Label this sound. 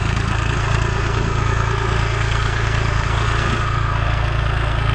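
tractor engine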